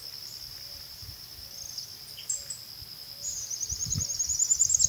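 Insects keeping up a faint, steady, high-pitched drone, with a bird's rapid high trill over it near the end. A few low thumps come in during the last second or so.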